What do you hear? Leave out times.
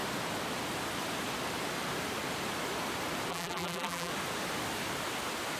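Ocean surf washing over a flat sand beach: a steady rush of water noise with no distinct wave breaks standing out.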